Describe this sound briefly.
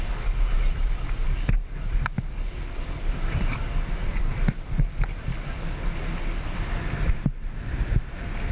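Wind buffeting the microphone and water rushing and splashing along the hull of a moving catamaran, steady throughout.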